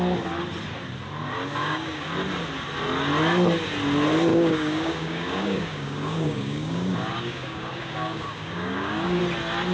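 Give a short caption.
BMW M4 Competition twin-turbo straight-six engines revving up and down over and over as the cars drift in tandem.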